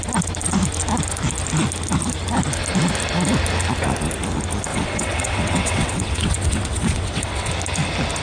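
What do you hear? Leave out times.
Small dog panting in quick, even breaths as it trots on a leash, with light clicking steps on the pavement. The owner says the dog is not used to going out and gets out of breath quickly.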